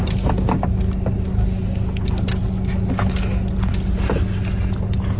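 A steady low hum under scattered light clicks and rattles, the sharpest click a little under half a second in.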